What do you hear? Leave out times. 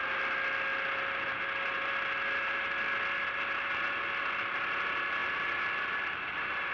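Race-prepared Volkswagen Fusca (Beetle) air-cooled flat-four engine running at speed on a circuit, heard from inside the stripped cabin.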